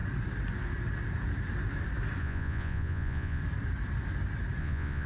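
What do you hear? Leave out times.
Diesel locomotive running along the track, heard from its front, with a steady low rumble.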